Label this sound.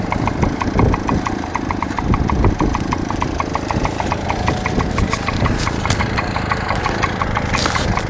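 moped engine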